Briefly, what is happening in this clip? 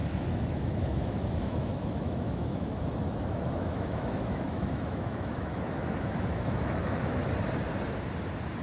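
Ocean surf breaking and washing up a sandy beach.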